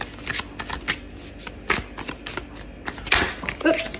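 Tarot cards being shuffled by hand, a run of soft riffling clicks and ticks, with one sharp card snap about three seconds in as a card jumps out of the deck.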